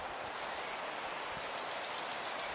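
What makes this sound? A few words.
bird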